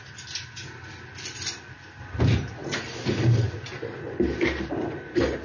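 Kitchen handling noises: about half a dozen sharp knocks and clinks, the loudest about two and a half and three and a half seconds in and again near the end.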